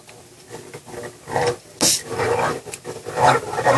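Javelinas (collared peccaries) giving harsh growls in several rough bursts as they squabble, with one sharp click about two seconds in, the loudest sound.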